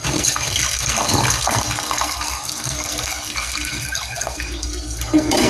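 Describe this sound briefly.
Starchy cooking water pouring out of a steel pot of boiled rice past a steel plate held over its mouth, draining the rice. A few sharp metal knocks of plate and pot come through the steady pouring.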